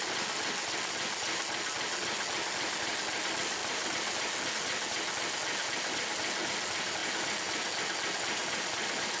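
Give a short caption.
International Harvester McCormick-Deering 1.5 hp Model M single-cylinder engine running steadily under its throttle governor, while the magneto is turned to advance and retard the spark and set the ignition timing.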